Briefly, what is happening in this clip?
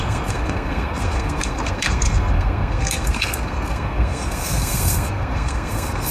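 Landing net being lifted out of a river: water splashing and dripping off the mesh.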